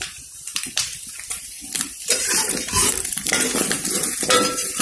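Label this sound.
wok stirring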